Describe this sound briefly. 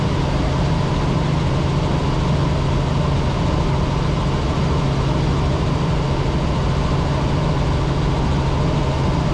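Helicopter engine and rotors running with a steady, loud drone made of a deep hum and several constant higher tones, unchanging throughout.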